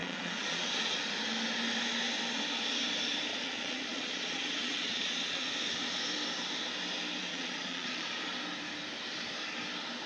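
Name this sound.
jet engine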